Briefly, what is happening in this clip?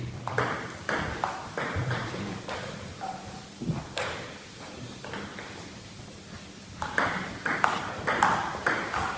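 Table tennis ball clicking off the bats and table.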